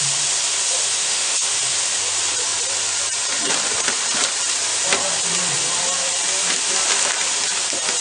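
Diced onion, celery and bell pepper sizzling in oil in a skillet: a steady frying hiss with scattered pops and crackles that come more often in the second half.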